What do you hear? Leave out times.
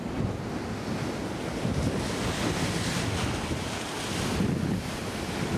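Gusty wind buffeting the microphone over the wash of sea surf against a rock breakwater.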